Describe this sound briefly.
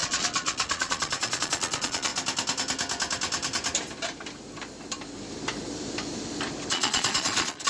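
Hydraulic breaker on a JCB 3DX backhoe loader hammering concrete in a rapid, even stream of blows, stopping briefly a few times, with the backhoe's diesel engine running steadily underneath.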